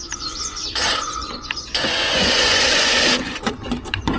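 DeWalt cordless drill/driver running for about a second and a half, tightening a fitting on the bus's coolant pipework, then a few short clicks near the end.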